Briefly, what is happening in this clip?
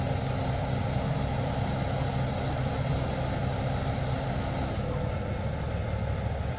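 Scania 94 P260 crane truck's diesel engine running to drive the Fassi F380 knuckle-boom crane's hydraulics while a boat hangs from the boom.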